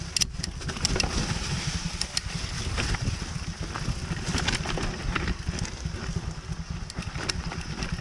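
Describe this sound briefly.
Mountain bike ridden fast down a dirt trail: wind buffeting the microphone over a steady low rumble of tyres on dirt and leaves, with the bike rattling and clattering over bumps and roots.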